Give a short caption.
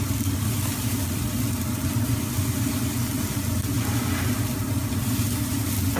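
Skewered lamb lule kebabs sizzling over a grill, a steady hiss on top of a constant low hum.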